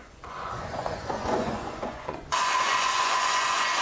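Light scraping and handling sounds, then about two and a half seconds in a DeWalt circular saw starts abruptly and runs steadily, a high whine over the hiss of the blade cutting sheet stock.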